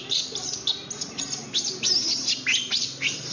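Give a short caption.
Baby macaque crying.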